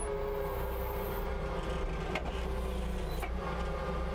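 Forklift engine running steadily as the truck drives slowly carrying a loaded wire-mesh box with pallets stacked on top. Two short knocks, about a second apart, come midway.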